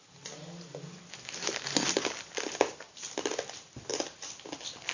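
Satin ribbon rustling and crinkling as it is handled, with irregular small clicks and taps, busier from about one and a half seconds in.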